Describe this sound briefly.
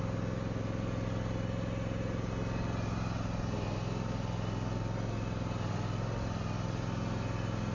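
John Deere X300R lawn tractor engine running at a steady pitch while the tractor pushes snow with its front blade.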